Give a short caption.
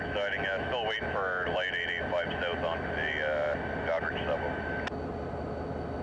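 Diesel freight locomotives idling at a standstill, a loud, steady engine drone.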